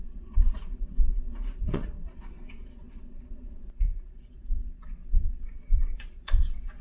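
Chewing a mouthful of Greek yogurt with blueberries and protein bar, with scattered small clicks and a few soft low bumps as the bar scoops through the yogurt in a plastic bowl. A faint steady hum runs underneath.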